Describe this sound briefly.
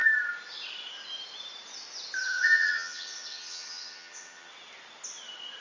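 Several wild birds singing.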